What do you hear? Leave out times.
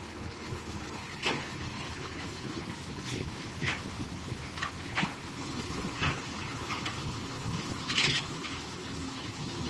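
Diesel engine of a loaded 8-ton dump truck running steadily as the truck drives toward the camera over a rough dirt field track.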